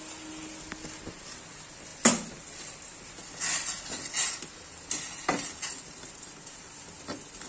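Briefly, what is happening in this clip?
Wooden spatula stirring Maggi instant noodles in a stainless steel saucepan of boiling water, knocking against the pan many times over a steady bubbling hiss.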